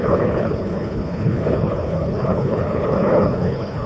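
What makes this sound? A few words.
background noise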